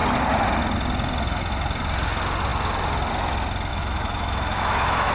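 Small dump truck's diesel engine running steadily under load while its hydraulic hoist raises the loaded bed to tip a load of fill dirt.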